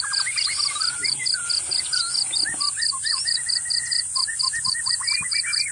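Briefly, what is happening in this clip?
Wild birds chirping and whistling in many short, quick calls over a steady, rapidly pulsing insect trill.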